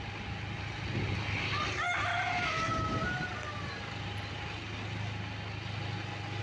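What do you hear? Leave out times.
A motorbike engine running steadily as it rides along.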